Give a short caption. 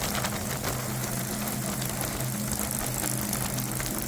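Vehicle engine droning at a steady speed.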